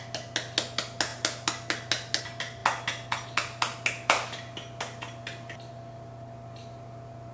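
Stainless steel powdered-sugar shaker tapped by hand in a quick, even rhythm, about four metallic taps a second, as the sugar is dusted onto cakes; the taps fade and stop about five and a half seconds in.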